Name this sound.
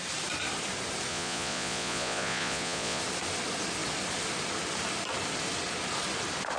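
wok stirring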